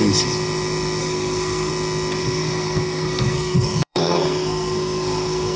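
Steady electrical mains hum with several fixed tones, a low buzz plus higher whines. It breaks off for an instant about three and a half seconds in.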